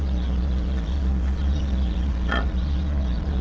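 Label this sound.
hum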